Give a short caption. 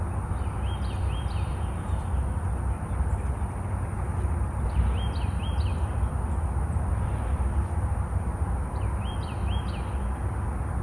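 Outdoor ambience.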